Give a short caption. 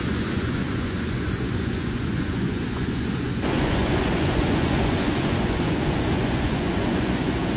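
Heavy rain and rushing water.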